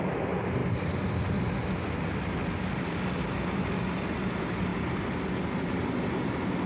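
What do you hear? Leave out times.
Automatic car wash heard from inside the car's cabin: water spray and wash machinery run steadily over the body and windshield, with a low hum underneath.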